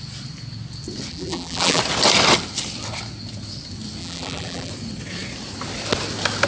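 Leaves and undergrowth rustle loudly in a short burst about two seconds in. Dry leaf litter crackles faintly as a gloved hand picks a mushroom from the forest floor, and there is one sharp click about six seconds in.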